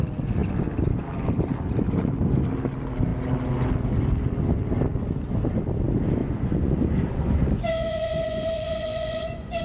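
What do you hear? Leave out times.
Two-section 2M62 diesel locomotive running light past, its two-stroke diesel engines throbbing steadily.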